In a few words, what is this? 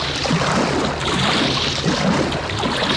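river water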